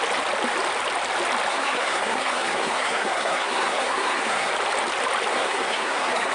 種瓜坑溪, 埔里鎮成功里 - Flow
Flow, The upper reaches of the river
Zoom H2n MS+XY